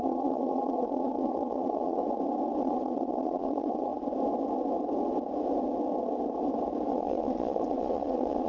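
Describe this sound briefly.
Steady hiss of 160-metre band noise from an HF transceiver's receiver audio, squeezed into a narrow band of rushing static by its CW filter. This is the noise picked up by a Waller flag receive antenna while it is switched from vertical to horizontal polarization.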